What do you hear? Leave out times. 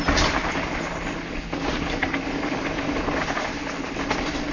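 Mountain bike rolling downhill on a dirt trail.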